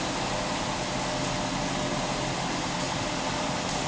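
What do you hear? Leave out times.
Steady mechanical hum and whir of running machinery, with a faint steady tone and no change in level.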